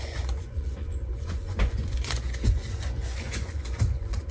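Pokémon trading cards being handled and shuffled through by hand: faint scattered rustles and light taps of card stock, over a steady low hum.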